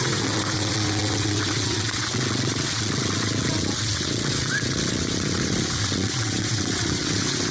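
Splash pad ground jets spraying water onto wet concrete, a steady hiss. A low, even hum comes in twice in the middle.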